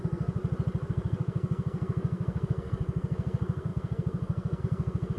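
Motorcycle engine idling steadily, with an even beat of about a dozen pulses a second.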